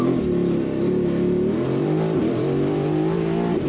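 Mercedes-AMG GT R Pro's twin-turbo V8 through an FI aftermarket exhaust, accelerating hard. The engine note climbs in pitch, drops sharply at a shift about two and a half seconds in, climbs again, and falls away just before the end.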